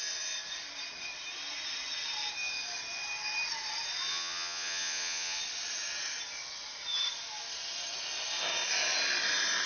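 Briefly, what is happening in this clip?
Band saw running and cutting through a wooden board along a marked line.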